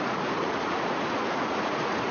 金崙溪, Liqiu, Jinfeng Township - In the river bed
stream sound, In the river bed
Zoom H2n MS+XY
Taitung County, Jinfeng Township, 金崙林道, 1 April 2018